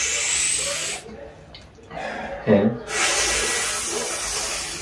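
A man making loud sucking, slurping noises with his mouth: two long hissing slurps, one about a second long and the next about two seconds, with a short vocal sound between them.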